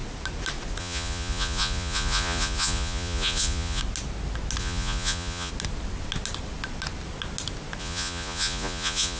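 Buttons on a pair of Sudio Regent headphones being pressed over and over: a run of sharp plastic clicks, irregular, about two or three a second.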